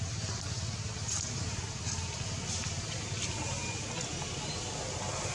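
Steady low rumble of an engine running nearby, with a few faint ticks and a brief high-pitched chirping near the end.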